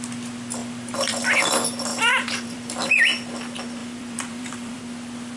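Budgerigar giving a short burst of quick chirps and warbles, the last and loudest a sharp up-and-down chirp about two and a half seconds in.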